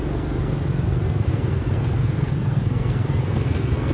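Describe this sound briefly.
Motorbike engines running at low road speed: a steady low drone with road noise and a light rattle now and then.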